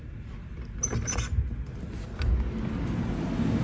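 Metal lever handle and latch of a glazed French door clicking and rattling about a second in as the door is opened, followed by a low outdoor rumble that grows louder as the door swings open.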